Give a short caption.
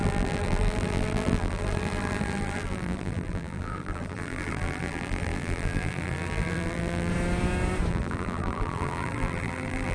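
A 60 Mini kart's 60cc two-stroke engine, heard onboard at racing speed.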